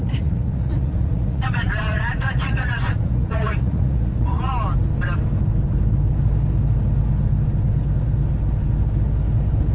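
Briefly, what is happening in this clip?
Steady low drone of a Kenworth semi truck's engine and road noise, heard inside the cab while driving. Voices talk over it at intervals.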